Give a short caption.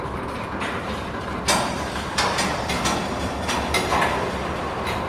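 Freight train of railway tank cars rolling slowly past on the rails. A steady rumble of wheels runs throughout, with frequent sharp clicks and clanks from the running gear.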